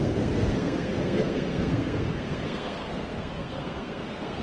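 Ocean surf washing against rock jetty boulders, a little louder in the first two seconds and easing after, with wind buffeting the microphone.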